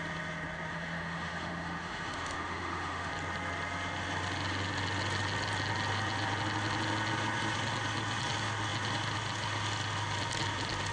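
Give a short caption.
Motorcycle engine running on the move, its pitch slowly rising and falling with the revs.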